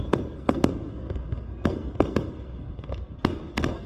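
Aerial fireworks display: about a dozen sharp bangs from bursting shells in an irregular series, some in quick pairs, each followed by a brief echo.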